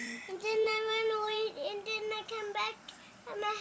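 A young child's voice holding one long, steady, sung-like note, followed by shorter wordless vocal sounds.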